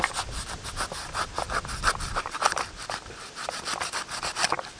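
A broad knife scraping against the skin of a whole batfish on a wooden cutting board, in quick, irregular strokes several times a second that thin out after about three seconds.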